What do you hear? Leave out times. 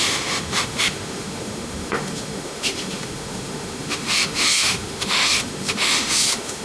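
Paper towel rubbing oil into wooden spoons.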